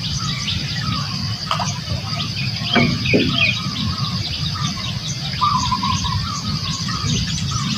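Outdoor dawn chorus: many small birds chirping and calling over a steady high insect buzz, with a few clearer calls about five and a half seconds in and a low rumble underneath.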